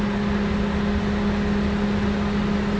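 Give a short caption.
Steady mechanical hum with one constant low pitched tone over a level hiss, unchanging throughout.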